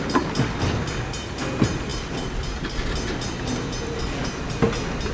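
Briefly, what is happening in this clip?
Passenger train rolling along the track, its wheels clicking irregularly over rail joints, slowly growing louder.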